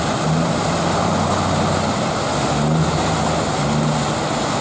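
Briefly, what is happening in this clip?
Small passenger ferry's engine running with a low hum as the boat passes close.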